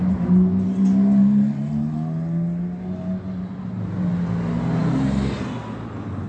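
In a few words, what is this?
car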